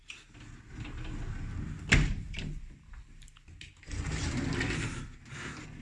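A sliding wardrobe door rolls along its track and knocks against its stop about two seconds in, then slides again for about a second.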